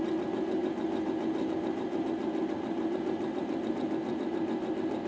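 Electric domestic sewing machine running steadily as it stitches forward through fabric: an even motor hum with a fast, regular needle clatter.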